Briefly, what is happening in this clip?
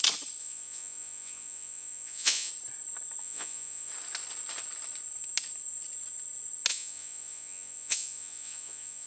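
Steady high-pitched drone of insects.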